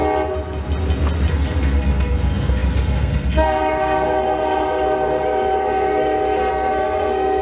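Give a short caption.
CSX diesel freight locomotives' air horn sounding two long blasts for the grade crossing, a chord of several tones.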